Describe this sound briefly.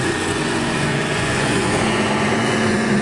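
Vintage Bugatti Grand Prix-style two-seater's engine running under way.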